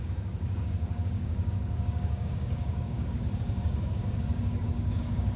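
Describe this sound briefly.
Loaded coal train rolling past.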